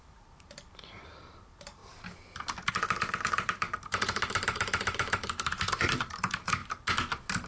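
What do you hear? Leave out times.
Typing on a computer keyboard: a few scattered key presses.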